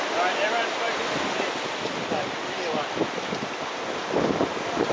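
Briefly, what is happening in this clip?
Steady hiss of surf washing on the beach, mixed with wind on the microphone, with faint voices now and then.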